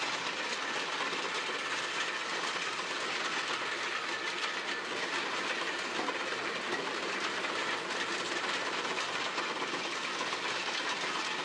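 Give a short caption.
TY215 drum wood chipper, belt-driven by an electric motor, running steadily while chipping branches: a loud, dense crackle and rattle of wood being cut to chips.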